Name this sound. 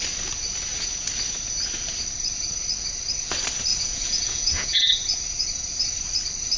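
insects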